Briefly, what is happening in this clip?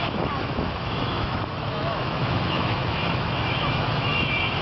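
Dense stream of small motorbikes and scooters passing close by, their engines making a steady, low drone of traffic. A few brief high tones sound over it now and then.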